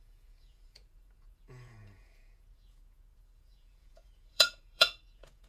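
Two sharp metallic clacks about half a second apart near the end, each with a short ring, as metal parts of a disassembled e-bike hub motor knock together. A brief low murmur of a man's voice comes about one and a half seconds in.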